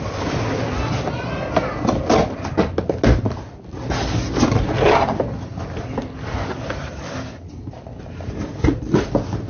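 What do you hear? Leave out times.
A cardboard shipping box being opened by hand: a string of sharp taps and knocks against the cardboard.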